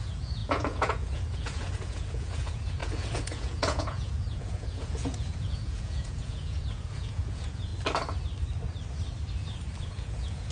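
Chickens clucking faintly in the background, with a few short rustles of cloth being handled and a steady low hum underneath.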